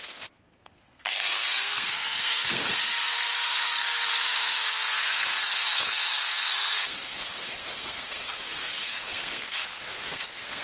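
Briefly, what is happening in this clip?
Angle grinder spinning up with a rising whine and grinding rust off a steel hatchet head, a steady whine over the rasp of the abrasive disc on the metal.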